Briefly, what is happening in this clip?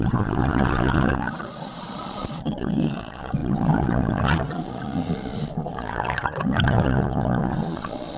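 A scuba diver breathing through a regulator underwater: each breath a short hiss in.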